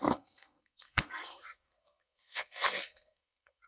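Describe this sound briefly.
A person crawling into a narrow gap under a boulder: scuffs and rustles of hands, knees and clothing on rock, soil and dry leaves, in a few irregular noisy bursts.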